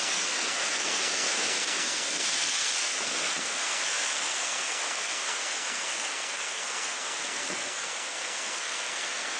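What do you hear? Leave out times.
Heavy ocean surf from a typhoon swell, breaking and rushing, with wind buffeting the microphone.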